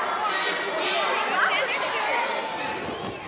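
Many children's voices chattering and calling over one another, echoing in a large gym hall. The chatter cuts off shortly before the end.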